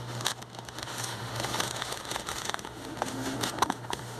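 Phone microphone rubbing and bumping against a knitted sweater: an irregular run of rustles, crackles and clicks of handling noise, over a steady low hum.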